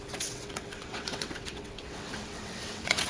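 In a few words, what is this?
plastic bag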